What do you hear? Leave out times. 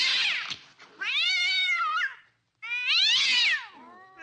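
Cats caterwauling.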